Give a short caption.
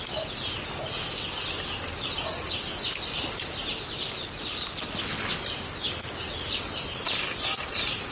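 Small birds chirping continuously, many short falling chirps, with a few sharp clicks and smacks of someone eating.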